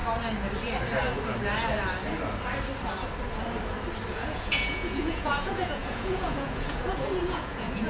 coffee break at a cafe opposite the market, watching market activity, ambience
(Sony PCM D50, DPA4060)